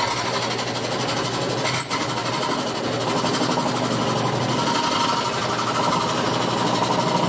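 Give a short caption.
Small benchtop drill press, laid on its side as a makeshift lathe, running while a hand chisel cuts a spinning wooden wheel round: a steady motor hum under loud, continuous cutting noise.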